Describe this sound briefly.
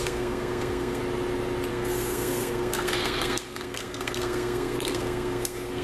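Rust-Oleum camouflage aerosol spray paint can hissing in several short bursts as paint is sprayed through a cut-out stencil onto an airsoft rifle, over a steady low hum.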